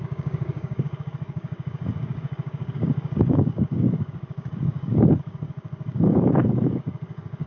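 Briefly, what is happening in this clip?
Small motorcycle engine idling with a fast, even putter.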